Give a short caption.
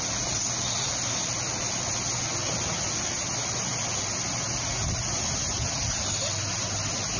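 Steady high hiss of outdoor background noise with a faint low hum under it, rather like running water; no clear animal calls.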